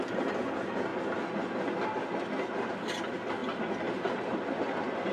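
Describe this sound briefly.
Steam locomotive hauling a goods train draws nearer.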